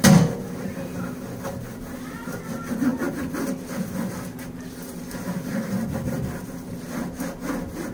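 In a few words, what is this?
faucet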